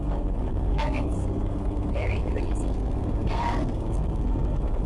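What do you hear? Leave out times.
Loud, steady low rumble of a car's road and engine noise inside the cabin while driving.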